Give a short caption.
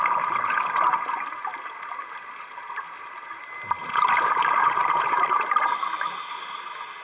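Scuba diver breathing underwater through a regulator.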